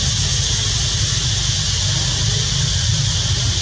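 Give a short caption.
Steady outdoor background noise: an even high hiss over a constant low rumble, with no distinct sounds standing out.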